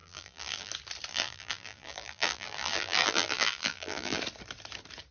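Foil wrapper of a Panini NBA Hoops trading-card pack crinkling and crackling as it is handled and torn open, loudest about halfway through.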